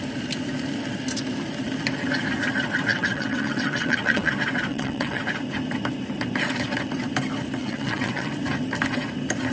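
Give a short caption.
Wooden spoon stirring and scraping thick noodle porridge in a pot on a gas burner, over a steady hum.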